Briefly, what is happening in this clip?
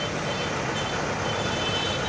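Ride inside an Ashok Leyland Stag minibus in slow city traffic: steady diesel engine hum and road noise, with vehicle horns tooting several times.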